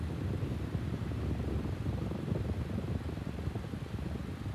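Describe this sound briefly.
Steady low rumble of moving air, even and unbroken, with no distinct clicks or rhythm.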